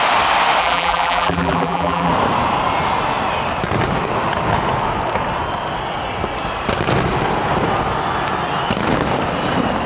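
Aerial fireworks shells bursting: sharp bangs every couple of seconds, some in quick pairs or runs, over a steady hiss.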